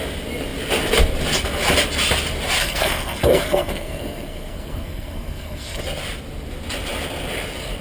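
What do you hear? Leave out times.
Handling noise from unpacking a radio transmitter: a cardboard box and plastic packaging tray scraping and knocking.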